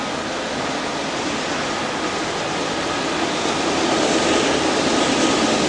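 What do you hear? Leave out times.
Freight train approaching behind a GE AC44CW diesel locomotive: a continuous rumble and rush that grows steadily louder as the lead unit nears.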